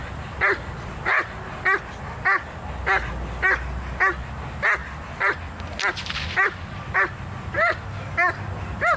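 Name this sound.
dog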